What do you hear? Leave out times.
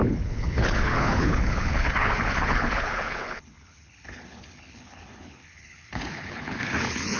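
Wind rushing over a helmet-mounted action camera's microphone, with mountain-bike tyres rolling over a dirt trail, during a fast descent.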